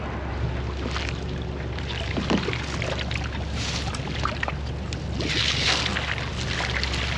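A 12-and-a-half-foot cast net being hauled up hand over hand, water splashing and streaming off the mesh, loudest about five and a half seconds in as the net comes up out of the water.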